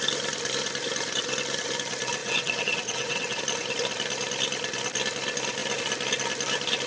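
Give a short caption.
Evolution 260 model-airplane radial engine running at a nice steady idle on a test stand, propeller turning, after sitting unused for years.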